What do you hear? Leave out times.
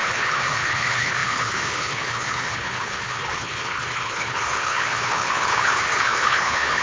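Marx tinplate toy train, a 490 locomotive pulling four-wheel plastic freight cars, running around a three-rail track loop.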